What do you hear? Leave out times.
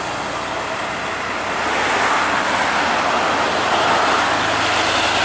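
Diesel trucks pulling up a highway grade, with motorcycles, passing close one after another.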